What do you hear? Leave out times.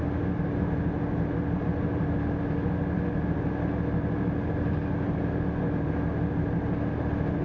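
Volvo B7TL double-decker bus's straight-six diesel running, heard inside the upper deck, with a loud, steady whine from the engine cooling fan over the low engine drone.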